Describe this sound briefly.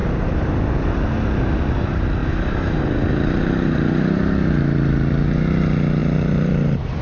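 Motorcycle engine revving, its pitch rising and falling, over a steady rush of surf and wind on the microphone.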